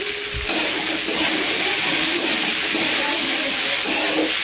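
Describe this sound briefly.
Chopped okra (bhindi) frying in a metal pan on a gas stove, with a steady sizzle that grows louder.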